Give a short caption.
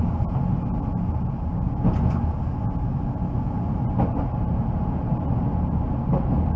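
Newag Impuls electric multiple unit running, heard from inside the driver's cab.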